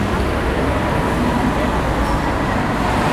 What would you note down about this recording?
The is a new bar in town and is not that great. Waiting for the piece of pizza an listening to the sounds of the street.